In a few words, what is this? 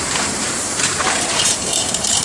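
spray can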